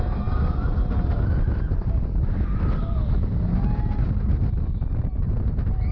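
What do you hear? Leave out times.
Wind rushing over an action camera's microphone on a moving roller coaster.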